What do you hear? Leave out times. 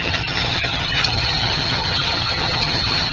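Backyard koi pond water trickling steadily, with a constant high whine underneath.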